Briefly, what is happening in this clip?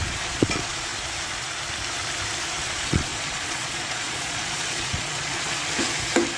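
Chicken pieces and browned onions sizzling in oil in a steel pot over high heat, with a spoon scraping and knocking against the pot now and then as they are stirred. The chicken is frying off the water it has released.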